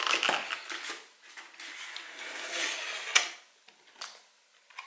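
Cardboard shipping box being opened by hand: flaps rustling and scraping, with one sharp click about three and a half seconds in, then a few faint taps as the lid is held open.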